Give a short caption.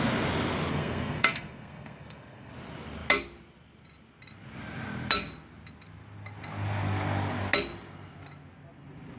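Hammer blows on a steel drift driving a rear wheel bearing race into a Mitsubishi Fuso truck's hub.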